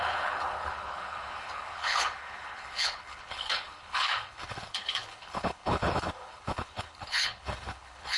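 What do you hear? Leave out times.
Steel scribe scratching short lines on a metal block and a combination square's center head being set and tapped against its edges: about fifteen separate short scrapes and clicks with pauses between them.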